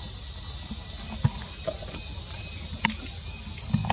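Forest background with a steady high hiss and a few scattered sharp clicks and taps, the loudest about three seconds in and a quick cluster near the end.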